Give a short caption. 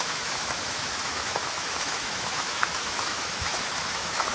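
Steady rain falling on forest foliage and a wet dirt track: an even hiss, with a few sharper drop ticks here and there.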